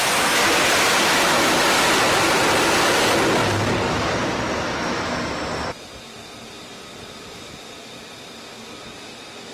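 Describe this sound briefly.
F-35C fighter's single F135 turbofan jet engine passing close at high power.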